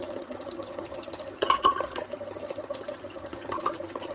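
A spoon scraping and clicking against a ghee jar as soft ghee is scooped onto cooked rice. There is a short cluster of clicks about one and a half seconds in and one more tap about three seconds in, over a faint steady hum.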